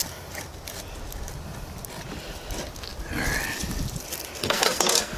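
A knife scoring a peel-and-stick tile sheet along a metal speed square, with clicks and two louder scrapes as the square and tile are moved on the bench.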